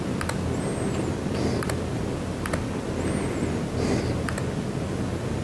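Clicking on a laptop during a live software demo: five short clusters of sharp clicks, mostly in quick pairs, about one every second or so, over faint room tone.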